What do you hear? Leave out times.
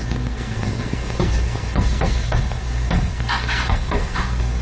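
Campo flicker tapping its bill on window glass: a dozen or so sharp knocks at irregular intervals, some in quick pairs.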